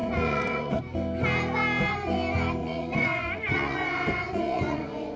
Berlin, Urbanstr., Nachbarschaftshaus - Sommerfest, kids choir
sommerfest (summerparty), kindergaren choir performing, kids of age 2-5
Berlin, Germany